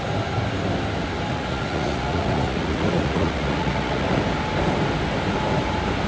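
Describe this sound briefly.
Keikyu 1500 series electric train running, heard from inside the passenger car: steady rolling noise of wheels on rail.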